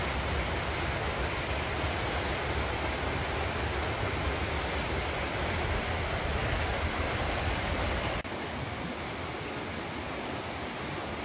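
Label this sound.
river water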